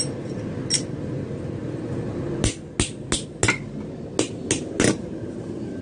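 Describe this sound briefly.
Ball-peen hammer striking a metal piece clamped in a small bench vise.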